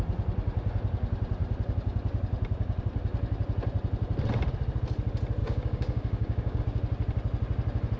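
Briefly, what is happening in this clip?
Motorcycle engine running with a low, steady rumble, idling while the bike stands still for most of the stretch.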